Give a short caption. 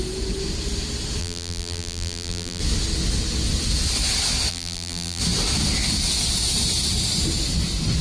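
Nishitetsu 6000 series electric train pulling away: a rumble of wheels on rail, with a faint motor tone rising in pitch as it accelerates.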